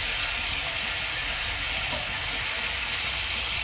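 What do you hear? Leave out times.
Thin slices of meat sizzling in hot oil in a frying pan, a steady hiss.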